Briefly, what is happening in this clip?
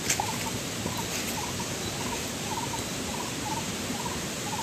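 An animal calling.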